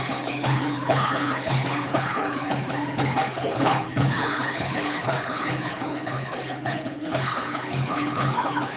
Unnamed Road, Sabirabad, Azerbeidzjan - childeren in a camp full of refugees from war with Armenia
childeren in a camp full of refugees from war with Armenia sing and dance.